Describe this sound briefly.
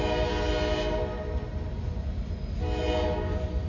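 Norfolk Southern freight train rolling past: a steady low rumble from the diesel locomotives and freight cars on the rails.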